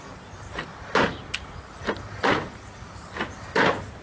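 Jump squats in sneakers on a wooden deck: three landings about a second and a third apart, with smaller ticks between them.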